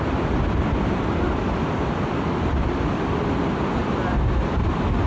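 Steady rushing outdoor noise, with gusts of wind buffeting the microphone toward the end.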